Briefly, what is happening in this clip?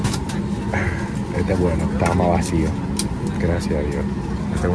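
Steady low hum of a Boeing 737 airliner cabin, with passengers' voices in the background and a few light clicks.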